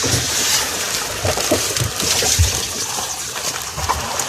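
Heavy rain hissing steadily, with scattered drips tapping and splashing on a wet surface.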